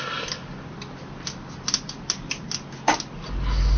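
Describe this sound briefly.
Scissors snipping through a thin Lexan (polycarbonate) sheet.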